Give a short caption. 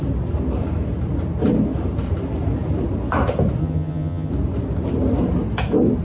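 Wallpaper seam roller rubbing along a freshly double-cut grasscloth seam in three short passes, with a couple of light knocks before it and a steady low hum underneath.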